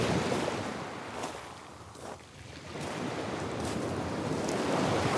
La Rochelle, France - Galets de lHoumeau
Gros plan Plage de Galets L'Houmeau
Sac & ressac
couple ORTF DPA 4022 + Rycotte + AETA
L'Houmeau, France, 6 June 2015